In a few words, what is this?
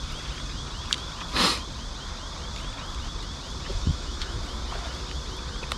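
chirping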